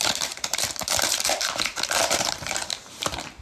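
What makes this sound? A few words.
card pack wrapper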